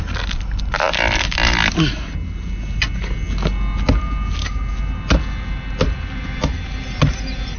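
A long-handled digging tool's flat metal blade hacking repeatedly into the rotten wood of a dead coconut palm stump, a dozen or so sharp chopping blows about one every two-thirds of a second.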